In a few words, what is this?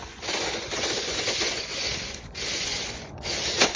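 dirt crunching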